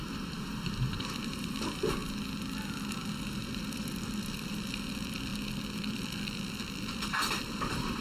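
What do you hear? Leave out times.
Oil and juices sizzling faintly in a hot baking dish of stuffed eggplant, over a steady hum, with a few brief knocks.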